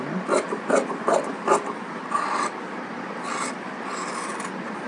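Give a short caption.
Long tailor's shears cutting through grey trouser fabric.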